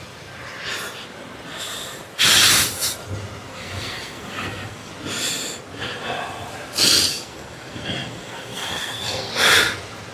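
A man's forceful breaths and exhalations in separate bursts, the loudest about two seconds in and three smaller ones later, as he holds flexing poses.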